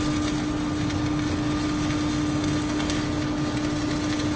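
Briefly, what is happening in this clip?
Submerged arc welding machine running a weld pass on steel: a steady hum with a constant crackling hiss.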